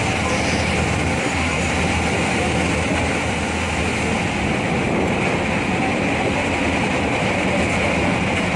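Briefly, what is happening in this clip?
MSRTC bus's diesel engine running under way, heard from inside the driver's cabin, with road noise and an occasional knock or rattle from the bodywork.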